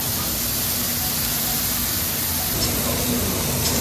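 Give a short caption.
Pork belly sizzling steadily on a hot tabletop grill plate, with a faint steady hum underneath.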